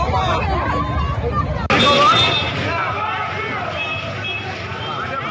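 Crowd noise: many voices shouting and talking over one another, with a vehicle engine's low rumble beneath. The crowd gets suddenly louder about one and a half seconds in.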